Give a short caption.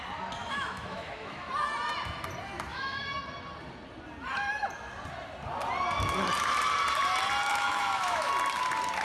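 Girls' volleyball rally in a gymnasium: the ball struck with short thumps while players call out and spectators shout.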